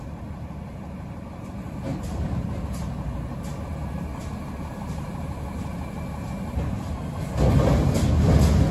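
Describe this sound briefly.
Front-end loader garbage truck lifting and emptying a commercial bin: the engine revs up with a rising hydraulic whine as the forks raise the bin.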